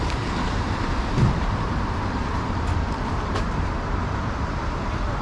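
Street ambience: a steady low rumble of city traffic, with a few faint ticks and a short low thump about one and a half seconds in.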